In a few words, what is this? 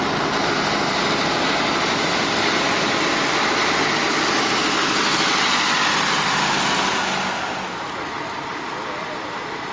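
locomotive engine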